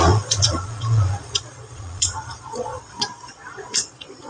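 Close-up eating sounds while eating crab: a string of sharp clicks and smacks, about one every half second to second, from mouth, fingers and crab shell. A low hum runs under the first second and a half.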